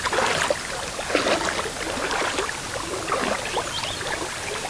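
Water of a small stream running, an uneven, fairly faint trickling and lapping.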